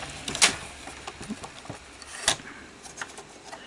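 Scattered light clicks and taps of a small screwdriver and fingers on the metal chassis and cassette compartment of an opened Sony SL-2300 Betamax VCR, as the tape-guide screws are tweaked for alignment. The sharpest taps come near the start, about half a second in, and about two and a half seconds in.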